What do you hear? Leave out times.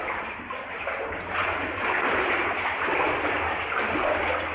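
Footsteps wading through water in a flooded mine adit, with steady sloshing and splashing.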